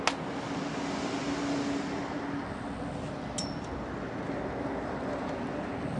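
Two sharp metallic clicks with a brief ring, about half a second and three and a half seconds in, from netting being clipped onto a greenhouse's steel pipe frame, over a steady outdoor rumble and hiss. A louder low surge of noise comes near the end.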